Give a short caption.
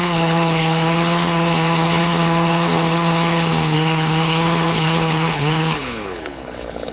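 Neo-Tec NS892 chainsaw with a 36-inch bar idling.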